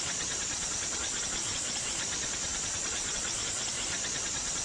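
A steady high-pitched hiss or trill with a faint fast flutter in it, holding level without a break.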